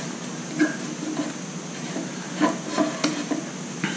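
A handful of light clicks and taps as a dial indicator and its magnetic base are repositioned and adjusted over an engine's valvetrain, the loudest cluster about two and a half to three and a half seconds in.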